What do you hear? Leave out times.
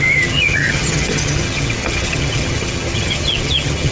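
Small songbirds chirping in short, scattered phrases, with a couple of bursts of twittering, over a steady low hum and a few faint knocks.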